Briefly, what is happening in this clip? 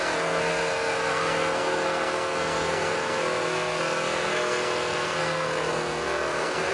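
Oliver farm tractor's engine running hard under full load as it drags a weight-transfer pulling sled: a loud, steady drone.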